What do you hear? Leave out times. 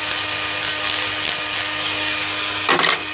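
Dremel-type rotary tool running steadily with a small abrasive grinding stone, sharpening the edge of a steel knife blade. The motor hums evenly.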